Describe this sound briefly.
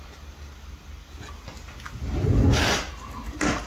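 Scattered faint clicks and taps of hand-soldering a component to a small circuit board, with the soldering iron tip and solder wire touching the pads and pins.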